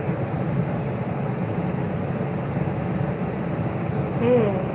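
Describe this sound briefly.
Steady mechanical hum inside an enclosed Ferris wheel gondola as the wheel turns.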